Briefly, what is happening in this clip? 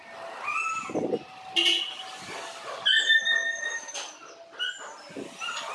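A dog barking and yelping several times in short calls.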